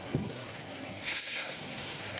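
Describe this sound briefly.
Tableware being handled.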